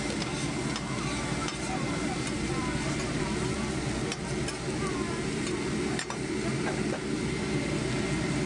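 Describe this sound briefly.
Egg, minced pork and rice sizzling on a flat iron teppanyaki griddle, with scattered sharp clicks and scrapes of metal spatulas on the plate over a steady low hum.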